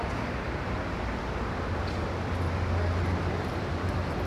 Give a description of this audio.
Zuidplein, a "public" plaza in the Zuidas business district of Amsterdam. voices, birds, distant traffic. Binaural recording